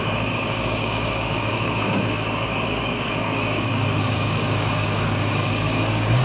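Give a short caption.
Farm diesel engine running steadily under load while a stuck tractor is hauled out of mud.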